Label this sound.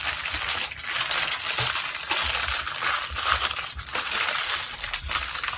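frying bacon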